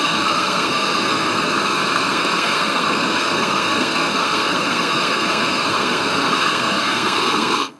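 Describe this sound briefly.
MSR PocketRocket canister gas stove burning with a steady loud hissing rush under a titanium pot, its flame set below full output.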